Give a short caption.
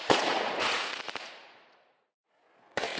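Nico 'Mephistos Fire' consumer fireworks battery firing: sharp bangs of launching and bursting shots over a dense rush of noise.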